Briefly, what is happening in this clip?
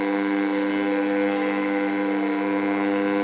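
Steady electrical mains hum: a buzz made of many even tones, held at one unchanging level.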